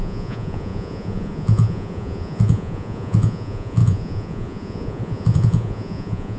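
A few soft computer mouse clicks, spaced a second or so apart, several of them quick double-clicks.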